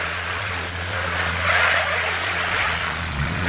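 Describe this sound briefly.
2022 Ford Bronco Raptor's twin-turbo V6 running steadily on the move, with road and tyre noise.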